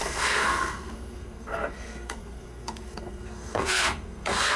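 Steel bench scraper scraping across a wooden cutting board, gathering up chopped parsley, in several separate strokes with light taps between them. The strongest strokes come at the start and near the end.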